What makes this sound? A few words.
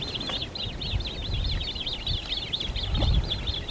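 bird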